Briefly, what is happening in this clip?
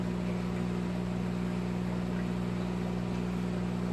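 Aquarium air pump humming steadily, with a light hiss of air over the low hum.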